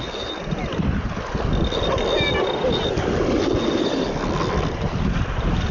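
Wind buffeting the microphone over the wash of small surf breaking on a beach.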